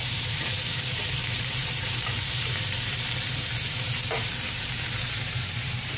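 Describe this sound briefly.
Sausage links frying in oil in a cast iron skillet over a gas flame, a steady sizzle with a low hum underneath.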